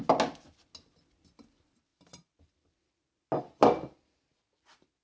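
Rubber mallet striking an alternator to drive the rotor shaft and bearing out of the aluminium front cover. There are two quick knocks, then a louder pair of blows about three and a half seconds in and a couple of light taps near the end.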